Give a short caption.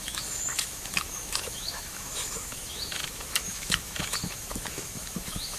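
A husky-type puppy eating from a clay bowl: irregular sharp clicks and crunches of chewing and of the bowl being nosed, over a steady high-pitched insect drone.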